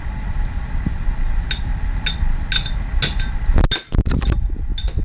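Small metal spoon striking a clear bowl and high-chair tray, a baby banging it: a few ringing clinks, then a much louder knock about three and a half seconds in, followed by several lighter taps.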